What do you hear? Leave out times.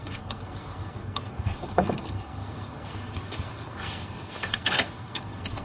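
Scattered clicks, taps and light knocks of hand work on an engine's intake: the intake tube being pushed onto the throttle body and its hose clamp tightened with a screwdriver.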